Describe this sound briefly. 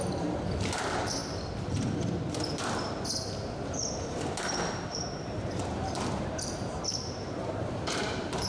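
Squash rally.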